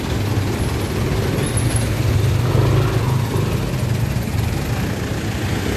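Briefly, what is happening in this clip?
Street traffic: cars and motorbikes running and passing, a steady low engine rumble.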